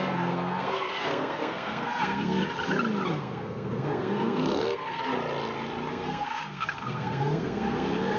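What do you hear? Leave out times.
Chevrolet Camaro doing donuts: the engine revs up and down over and over while the rear tyres squeal, spinning on asphalt.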